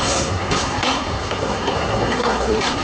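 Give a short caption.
A utensil scraping and knocking against a stainless steel frying pan as dry-roasted flattened rice (aval) is scooped out, with several sharp metal taps among the rustle of the flakes.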